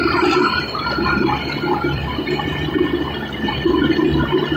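River water gurgling and lapping against the hull of a small boat as it moves slowly along.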